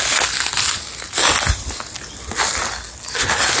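Footsteps in dry fallen leaves and old grass on a forest floor, a rustling step about once a second.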